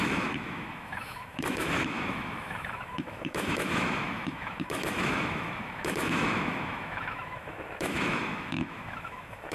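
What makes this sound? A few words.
firework cake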